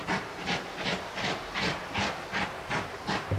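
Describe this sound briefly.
GWR Hall class two-cylinder 4-6-0 steam locomotive pulling away with a train, its chimney exhaust beats sharp and regular, quickening slightly and growing louder as it nears, with echoes off the surroundings.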